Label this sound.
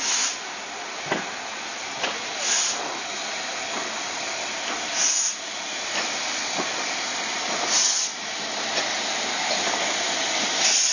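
steam locomotive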